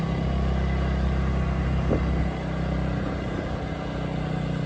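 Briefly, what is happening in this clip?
Scooter engine running at a steady road speed while riding, a continuous low hum that shifts a little in pitch as the throttle changes.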